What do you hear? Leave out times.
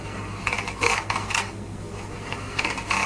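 A cranked paper automaton's gear mechanism, with a thin plastic strip flicking against a gear wheel to make the tiger's sound.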